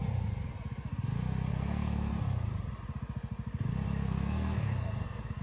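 Yezdi Adventure motorcycle's single-cylinder engine pulling at low speed over rough ground. The throttle is opened and eased off in turns, dropping to a slow chug about half a second in, again around two and a half seconds in, and near the end.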